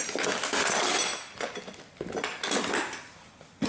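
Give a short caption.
Dr. Martens Jadon platform-soled boots stomping and grinding on a Bugatti model toy car: a dense run of crunching, cracking parts and clattering fragments.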